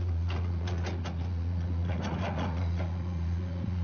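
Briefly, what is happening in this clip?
Komatsu PC210 hydraulic excavator working: its diesel engine runs with a steady low drone and a thin whine over it, broken by clusters of clanks and scrapes as the bucket pushes and spreads loose soil.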